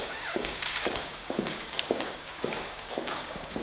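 Footsteps of high heels and leather-soled shoes clicking on a polished marble floor, about two steps a second, each click ringing briefly in the hall.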